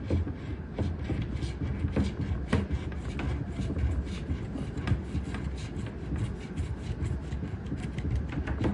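A coin scratching the coating off a scratch-off lottery ticket, in many quick, uneven strokes.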